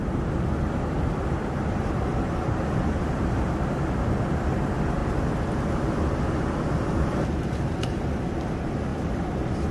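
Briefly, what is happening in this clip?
Steady low roar of airflow and engines inside the cabin of a Boeing 787-9 Dreamliner in flight.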